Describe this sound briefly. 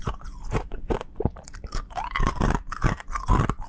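Thin ice cubes being bitten and chewed, a rapid, continuous crisp crunching picked up close by a clip-on microphone.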